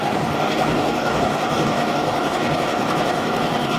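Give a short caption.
Red Toyota domestic sewing machine running steadily through a seam: a continuous motor whine with rapid, even needle strokes, not stopping.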